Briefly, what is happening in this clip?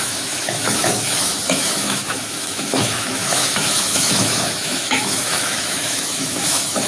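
Okra, diced onion and meat sizzling in hot oil in a stainless steel pot, stirred together with tomato paste by a wooden spatula that scrapes and knocks against the pot again and again.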